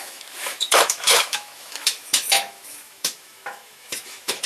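Metal hand tools and engine parts clinking and tapping: about eight separate light clicks and knocks, a couple of them with a brief metallic ring.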